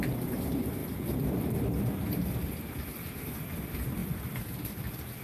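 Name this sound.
thunder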